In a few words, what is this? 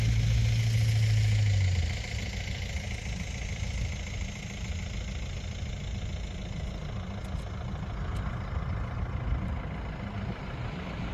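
wind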